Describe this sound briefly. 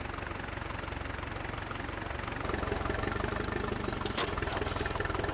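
Vintage tractor engines running steadily under load while pulling trailed ploughs through the soil.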